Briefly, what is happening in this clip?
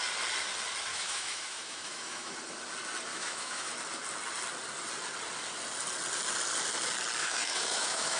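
Prewar American Flyer electric toy trains running on tinplate track: a steady mechanical clatter of wheels and motor gears.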